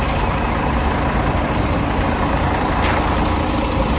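Diesel engine of a Volvo city bus idling, a steady low rumble.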